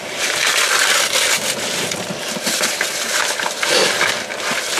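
A mail package being opened by hand: packaging crinkles and tears, loudest about a second in, followed by smaller crackles and clicks.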